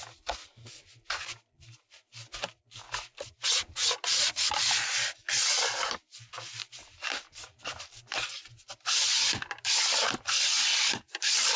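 Aluminium sections of a Neewer NW-088 boom pole scraping against each other as the twist-lock collars are turned and the tubes are worked back and forth: a run of short, irregular rasping rubs, with longer and louder ones near the end. The sections are sticking and grinding instead of sliding freely.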